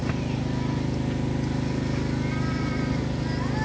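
A steady low hum with many overtones, like a motor or electrical hum, with faint rising and falling whistles in the second half.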